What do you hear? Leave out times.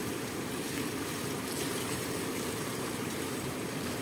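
Shallow water spilling steadily over a stone ledge: a constant rushing.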